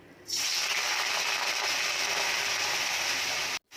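Wet grated bottle gourd sizzling and crackling as it hits hot ghee in a steel kadhai, starting suddenly about half a second in. The sizzle holds steady, with a brief break near the end.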